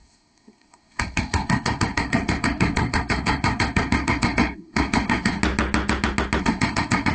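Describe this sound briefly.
A thin pointed steel tool scraping, clicking and prying against a small dented brass lighter tank in irregular bursts.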